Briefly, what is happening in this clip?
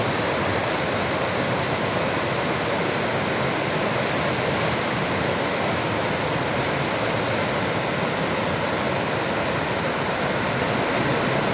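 Fast mountain river rushing through rapids over boulders: a steady, unbroken noise of whitewater.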